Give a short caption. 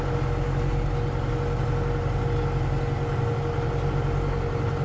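John Deere tractor engine running steadily, heard from inside the cab, with a steady hum-like whine held at one pitch.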